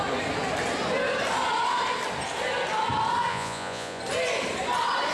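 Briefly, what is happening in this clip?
A basketball bouncing on a hardwood gym floor among players' and spectators' voices calling out.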